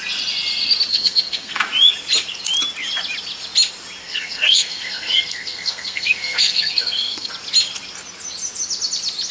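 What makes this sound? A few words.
bird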